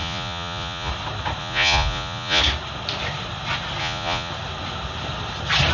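Lidded pots cooking on a stove: a steady hiss, broken by three short noisy bursts, the loudest about two seconds in, another about half a second later, and one near the end.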